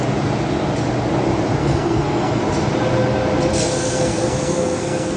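Metro-Cammell M-Train electric multiple unit standing at an underground platform with its doors open, its equipment humming steadily. About three seconds in a steady tone joins the hum, and soon after a loud hiss starts.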